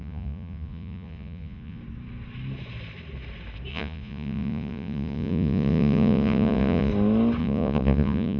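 Mitsubishi Lancer Evolution rally car's turbocharged four-cylinder engine revving hard and backing off as it is driven through a bend, its pitch climbing from about halfway and swinging up and down, with a few sharp cracks near the end.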